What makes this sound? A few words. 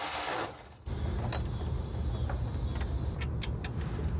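power tool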